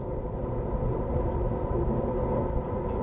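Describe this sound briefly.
Wind rushing over an action camera's microphone on a fast road-bike descent: a loud, steady rumble with a constant hum running underneath.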